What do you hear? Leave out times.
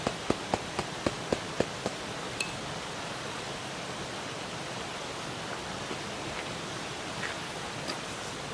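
Steady rushing background noise outdoors.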